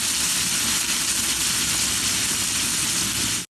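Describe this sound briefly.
Beef steak slices sizzling steadily in a pan as the boiling water they were cooked in steams off and they fry in the fat.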